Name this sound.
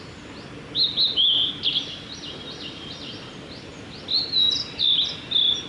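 flycatcher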